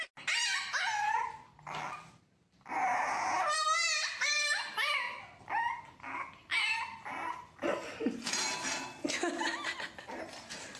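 A dog barking and whining in a series of short, pitched calls, one with a quick wavering pitch about four seconds in.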